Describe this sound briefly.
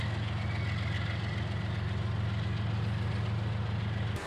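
GE ES44AC diesel locomotives working under throttle, a steady heavy engine drone as their train passes.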